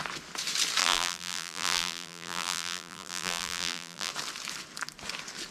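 A hiker's footsteps on a dirt trail, each step a short scuffing crunch, about one a second at a steady walking pace.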